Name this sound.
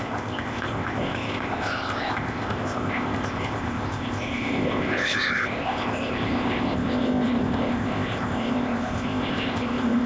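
horse hooves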